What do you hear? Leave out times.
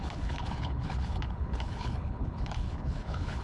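The outer cap of an excavator's air-filter housing being wiped down with a rag and handled: scattered small clicks and light rubbing over a steady low rumble.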